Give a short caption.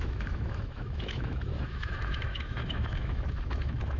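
Wind buffeting the microphone of a camera on a mountain bike riding downhill, with tyres rolling over dry leaves and dirt and the bike clattering over bumps.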